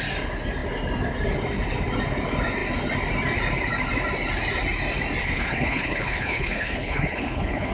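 Pair of SNCF BB 67400 diesel-electric locomotives running in multiple, hauling a passenger train past: steady engine rumble, with wheels squealing thinly on the rails.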